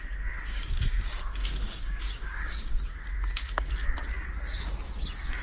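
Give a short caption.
Crows cawing repeatedly, with other birds calling, over a steady low rumble.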